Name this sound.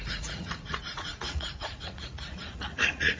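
laughter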